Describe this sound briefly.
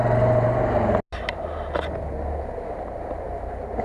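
UAZ off-road 4x4 engines revving as they drive through deep mud and water, the pitch rising and falling.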